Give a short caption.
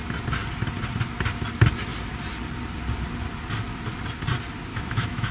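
Pencil writing on notebook paper: faint, quick scratching strokes in irregular runs with short pauses between them.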